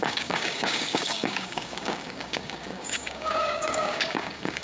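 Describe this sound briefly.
Quick, sharp clicks of cycling shoes striking brick paving as cyclocross riders run on foot with their bikes, mixed with knocks from the bikes.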